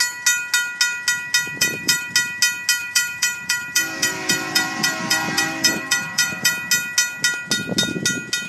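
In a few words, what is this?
crossing bell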